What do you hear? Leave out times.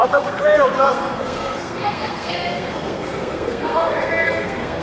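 People shouting during a wrestling bout, in short loud bursts with quieter gaps between, as several voices call out.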